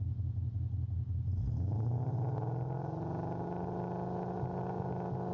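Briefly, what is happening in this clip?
2013 Ford Mustang GT's 5.0-litre V8 running through BBK VariTune adjustable mufflers, heard from behind the car. It idles steadily.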